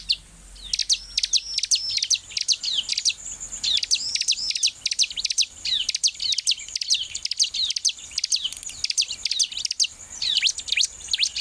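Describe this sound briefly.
Bar-winged prinia (ciblek) singing: a fast, nearly continuous stream of sharp, high chirps, broken by a few brief pauses.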